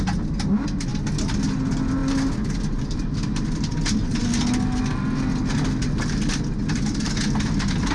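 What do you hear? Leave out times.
Subaru rally car heard from inside the cabin at full stage pace: the engine's pitch climbs and drops again and again as it accelerates and shifts through the gears. Underneath runs a constant roar of tyres on gravel, with stones clicking against the car.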